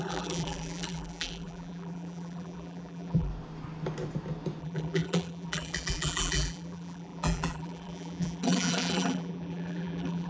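Metal clinks and rattles from a stand mixer's wire whisk attachment being taken off and knocking against the stainless steel mixer bowl, with a quick run of clinks about two-thirds of the way through. About nine seconds in comes a louder, longer metal rattle as the steel bowl is handled on the mixer base.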